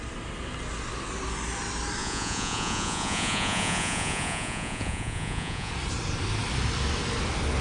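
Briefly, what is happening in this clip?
A passing vehicle.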